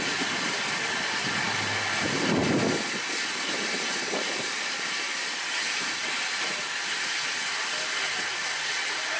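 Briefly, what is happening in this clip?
LNER Q6 0-8-0 steam locomotive No. 63395 standing with steam hissing steadily.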